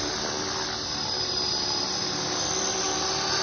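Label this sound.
RC helicopter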